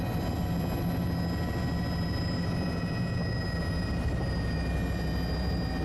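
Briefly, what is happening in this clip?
Helicopter engine and rotor running steadily in flight, heard from inside the cockpit: a dense, even low rumble with thin steady whining tones above it.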